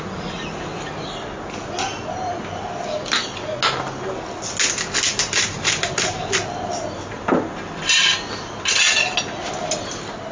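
Metal cutlery clinking and scraping on a ceramic plate and against dishes as pieces of crumbed fried fish are plated. There are scattered clicks, a quick run of clinks about halfway through, and two short scrapes soon after.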